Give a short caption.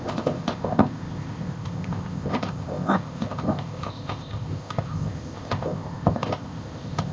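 Scattered light clicks and taps of a bent steel exhaust tube being handled and fitted into a header flange hole, over a steady low hum.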